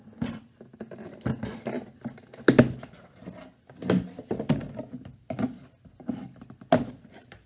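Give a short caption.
Cardboard shipping box being opened with scissors: scissors slicing packing tape and cardboard flaps pulled open, with a string of irregular knocks and thunks as the box is handled on a wooden table.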